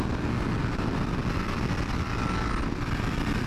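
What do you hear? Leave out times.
Suzuki SV650X's 645 cc V-twin through a Yoshimura exhaust, running under way on the road, its pitch rising and falling as the throttle opens and closes through corners, over a steady rush of wind noise.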